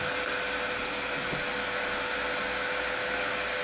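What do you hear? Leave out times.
Illuminage Precise Touch handheld laser hair-removal device switched on and held to the skin, its fan running with a steady whirring hiss and a constant hum.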